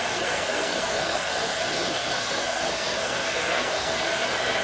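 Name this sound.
hair dryer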